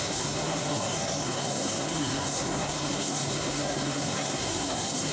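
Niva SK-5 combine harvester running steadily while harvesting. Its diesel engine and threshing machinery make a constant low drone with no change in pitch.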